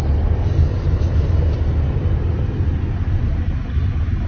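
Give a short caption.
Steady deep rumble of a car driving down a mountain road, tyre and engine noise heard from inside the vehicle.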